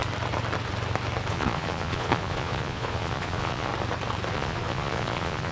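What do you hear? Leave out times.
Steady hiss of rain falling on and around a pontoon boat, with a low steady hum underneath.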